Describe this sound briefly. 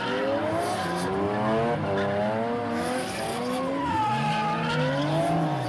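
Several drift cars' engines revving up and down over and over, several at once, as they spin their rear tyres in donuts, with tyre squeal and skidding mixed in.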